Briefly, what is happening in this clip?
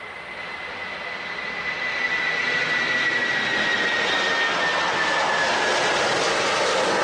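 Four Rolls-Royce RB211 turbofans of a Boeing 747-436 at take-off power as it lifts off and climbs out.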